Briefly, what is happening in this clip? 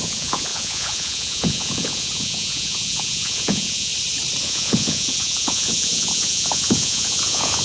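Kayak paddling on a slow river: splashes and drips from the paddle blades.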